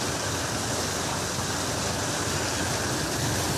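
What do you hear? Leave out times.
Grimme Maxtron 620 sugar beet harvester at work: a steady, loud mechanical rush of its engine and its topping and lifting gear tearing through the beet crop.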